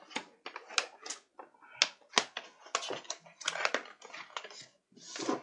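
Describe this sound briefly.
Paper rustling and crinkling as sheets are handled and folded by hand.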